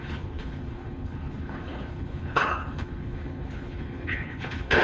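A few sharp metallic clinks, the loudest near the end, as the steel window grill is handled and knocked against the window frame, over a steady low hum.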